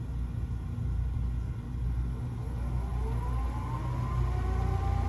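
Sharp VC-H986U VHS deck rewinding a tape: a steady low mechanical hum, joined about halfway in by a whine that rises in pitch as the reels speed up.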